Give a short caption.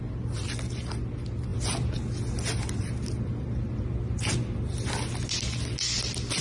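Hands squeezing and kneading glossy slime, giving wet clicks and crackles over a low steady hum.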